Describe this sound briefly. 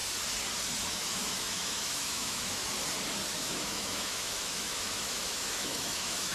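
High-pressure washer wand spraying hot rinse water onto a truck: a loud, steady hiss of spray, with a low motor hum underneath.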